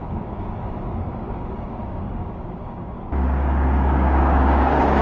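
Mercedes-AMG EQE 53 electric sedan driving: a quiet, even road noise at first. About three seconds in it jumps louder, with a steady low hum under a rushing tyre and wind noise that swells to a peak near the end.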